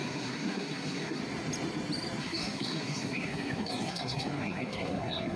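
Main battle tanks of the M1 Abrams type moving, giving a steady dense engine and track noise. Scattered short high chirps sound over it throughout.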